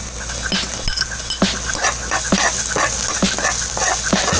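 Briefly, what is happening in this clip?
A utensil stirring diced onion and tomato in hot oil in a frying pan, with irregular clicks and scrapes against the pan over a steady sizzle.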